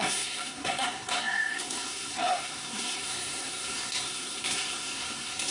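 Chopped onions sizzling in hot oil in an aluminium kadai as they are stirred, with a metal spatula scraping the pan. Several sharp, ringing metal clinks against the pan come in the first half.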